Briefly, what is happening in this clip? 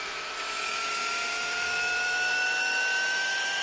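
Large scale RC Westland Lynx helicopter spooling up on the ground: a whine of several tones rising steadily in pitch and growing louder as the main and tail rotors gather speed before take-off.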